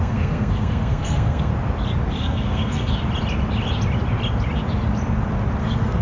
In Riverside Park, Under the bridge, Traffic Sound
Zoom H4n +Rode NT4
New Taipei City, Taiwan, 19 January, 15:26